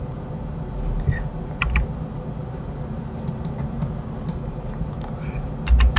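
Computer keyboard keys pressed as Blender shortcuts, a few scattered taps, then a quick run of louder keystrokes with soft desk thuds about five and a half seconds in.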